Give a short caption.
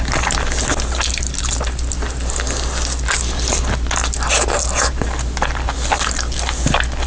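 A person chewing and eating rice and curry by hand, with wet mouth sounds and many short smacks and clicks.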